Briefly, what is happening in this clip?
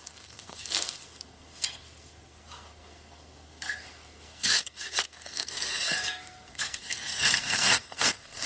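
Shovel scraping and scooping through a pit of charcoal, the charcoal pieces clinking and crunching in repeated irregular bursts.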